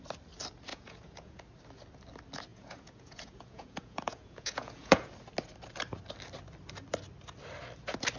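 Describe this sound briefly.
Hands handling a cardboard box and picking at its tape seals with the fingers: scattered light taps, scratches and clicks.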